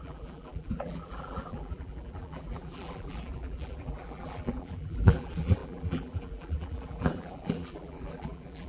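German shepherd sniffing and panting faintly with its nose to a rug as it searches for a scent, with a few soft knocks and ticks, the loudest about five seconds in.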